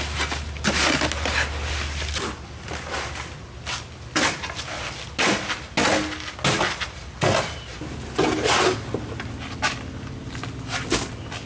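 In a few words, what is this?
concrete mixing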